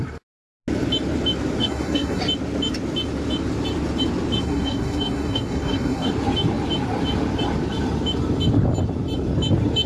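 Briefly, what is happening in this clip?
Kubota DC-93 Extra rice combine harvester running steadily.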